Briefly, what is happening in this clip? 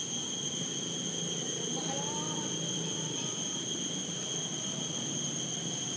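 Steady high-pitched insect drone, one held tone with overtones, over a low background rumble.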